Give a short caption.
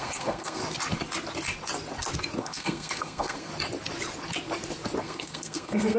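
Close-miked chewing and lip smacking of people eating, a steady run of short wet clicks and smacks.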